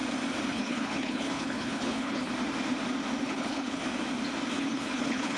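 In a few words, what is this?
jet engine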